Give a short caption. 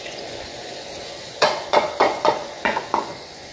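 Wooden spatula knocking and scraping against a metal saucepan and frying pan as cream is scraped out and stirred in: a quick run of sharp taps.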